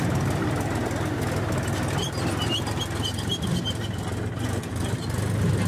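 Tractor diesel engine running steadily under load as the tractor climbs out of muddy water and drives along a dirt track.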